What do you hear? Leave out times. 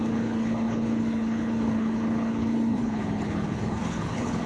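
Stock 1972 Ford Bronco's engine running steadily under load while driving, with a constant hum of road noise.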